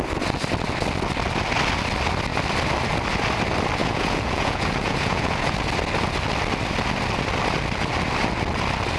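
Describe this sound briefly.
Steady wind rush and road noise of a motorcycle cruising at highway speed, with wind buffeting the bike-mounted camera's microphone.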